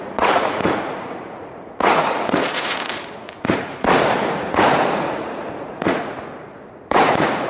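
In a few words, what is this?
fireworks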